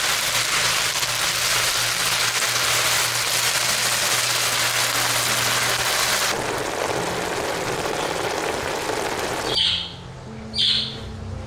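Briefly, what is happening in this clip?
Sliced onions sizzling as they fry in a nonstick frying pan while being stirred with a spatula: a steady sizzle that grows louder.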